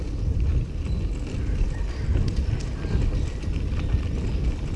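Wind rumbling on the microphone over the noise of a bicycle rolling along a bumpy dirt road, with small scattered knocks from the ride.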